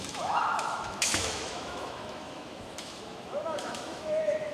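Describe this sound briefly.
Kendo bout: sharp cracks of bamboo shinai striking, with short shouted kiai from the fencers after the strikes, and a deep stamp of a foot on the wooden floor.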